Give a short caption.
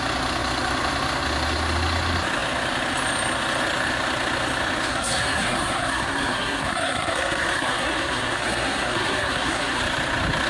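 Heavy truck engine idling steadily.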